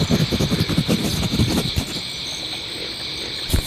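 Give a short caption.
Crickets chirping in a steady high trill as night ambience.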